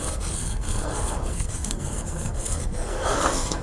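Steel skew chisel edge being rubbed over an oiled translucent Arkansas oilstone, a steady scraping hiss of honing.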